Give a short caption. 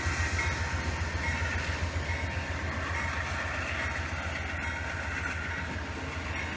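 GE P42DC diesel locomotive with a V16 engine pulling away and passing close by.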